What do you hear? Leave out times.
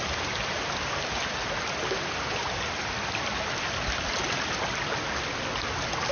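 Shallow, rocky river running steadily, a constant rush of flowing water broken by many small splashes and trickles.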